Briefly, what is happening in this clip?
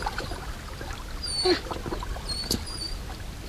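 Dog whining in short, separate cries at the water's edge, while a hooked bass splashes in the shallows as it is fought to the bank.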